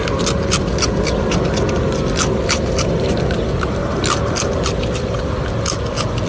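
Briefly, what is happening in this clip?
Raccoon crunching and chewing pieces of ring-shaped cereal, an irregular run of sharp, crisp crunches.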